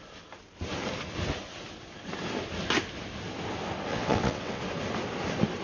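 Hands rummaging inside a cardboard delivery box: rustling of cardboard and packing, starting about half a second in, with a few sharper knocks and crackles.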